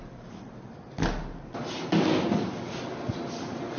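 Whole wheat dough being kneaded by hand in a glass bowl: dull thumps as the dough is pressed and pushed against the bowl, about a second in, again about two seconds in and near the end, with soft rubbing in between.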